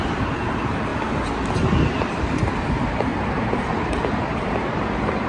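Steady city background noise: a continuous low rumble of distant traffic.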